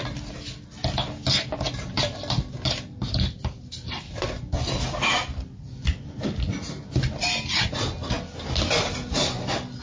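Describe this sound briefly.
A metal spoon scrapes and clinks against a black metal pan while stirring chicken pieces into a thick spice paste, in repeated irregular clinks and scrapes.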